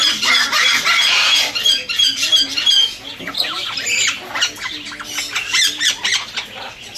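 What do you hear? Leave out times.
Young yellow-naped amazon parrots squawking.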